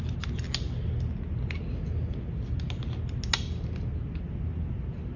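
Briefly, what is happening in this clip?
Pliers clicking and scraping faintly on steel while trying to grip a small key in a shaft keyway on a milling machine's quill feed. A handful of separate light metal ticks.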